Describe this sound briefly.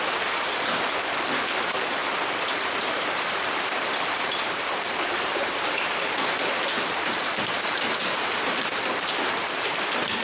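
Air hose chuck on a dirt bike tire's valve stem, inflating the newly mounted tire.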